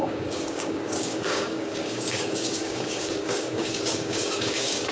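Carom billiard balls rolling after a shot: one sharp click of ball striking ball a little under one and a half seconds in, with a few fainter knocks before and after.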